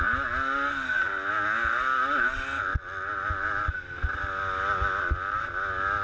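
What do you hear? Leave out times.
Motocross dirt bike engine pulling hard round the track, its pitch repeatedly climbing and dropping as the rider rolls on the throttle and shifts, recorded from a camera on the rider's helmet.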